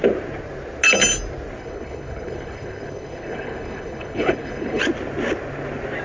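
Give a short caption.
Scattered rustles and light steps on the forest floor.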